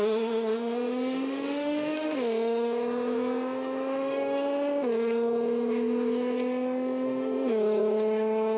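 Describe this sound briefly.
Nissan GT-R engine heard from inside the cabin at a steady drone.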